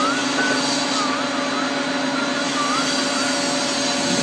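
Hydraulic mixer running: its hydraulic motor turns the shaft in its bearings against a steady engine-like drone with a constant hum.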